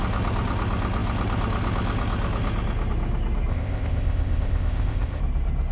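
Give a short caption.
Vladimirec T-25A tractor's two-cylinder air-cooled diesel running steadily as it drives across the field, heard from inside the cab.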